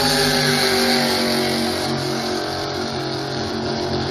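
Engines of two racing jet boats running at full throttle side by side. Their drone sags slightly in pitch and eases off a little after about two seconds as the boats pull away.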